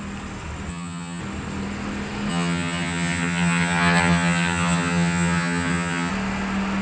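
Street traffic: a vehicle passes, its noise swelling about halfway through and easing off, over a steady low hum.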